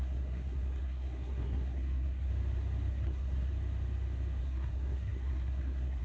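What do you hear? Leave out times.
Steady low diesel rumble of a Cat 6020B hydraulic mining shovel working and a large haul truck standing beside it as it is loaded.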